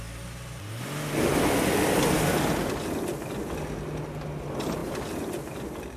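A car engine running low, revving up in pitch about half a second in and pulling away, with a louder rush of the moving car for a couple of seconds before it settles to a steadier hum.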